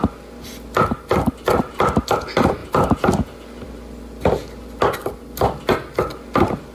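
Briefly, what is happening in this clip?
Large kitchen knife chopping vegetables on a wooden cutting board.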